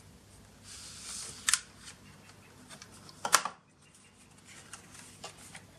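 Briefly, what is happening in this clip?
Paperboard packaging being handled: the sport band's sleeves sliding and rustling, with scattered taps and clicks.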